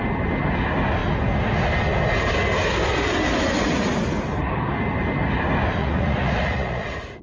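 Twin-engine jet airliner on approach with landing gear down, passing low overhead. The turbofan engine noise, with a high steady whine, swells to its loudest about two and a half to three and a half seconds in, falls in pitch as the aircraft passes over, and cuts off abruptly near the end.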